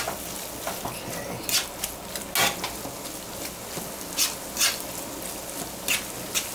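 A metal utensil scraping and knocking against a nonstick frying pan as ground turkey with onions and peppers is stirred, in irregular strokes with one sharp knock about two and a half seconds in. The mixture sizzles faintly over the raised heat.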